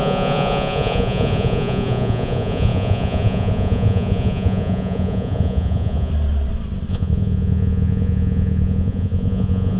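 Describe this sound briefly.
Motorcycle engine under way, heard from the rider's seat.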